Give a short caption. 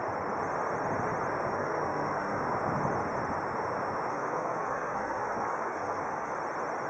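Distant jet airliner engines across an airfield, heard as a steady, even rush with no distinct events.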